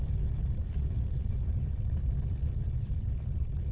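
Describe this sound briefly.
Steady low rumble of a bicycle ride over brick paving: wind buffeting the camera's microphone and tyres rolling on the pavers.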